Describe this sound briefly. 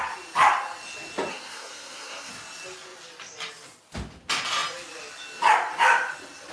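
A dog barking in three bouts of short, sharp barks.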